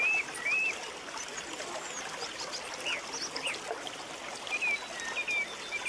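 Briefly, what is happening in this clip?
Steady trickle of running water, with birds chirping over it.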